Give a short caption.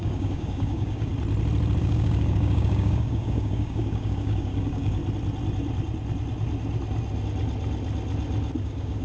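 2017 Harley-Davidson Iron 883's air-cooled V-twin with Vance & Hines Big Radius exhaust, heard from a camera on the bike.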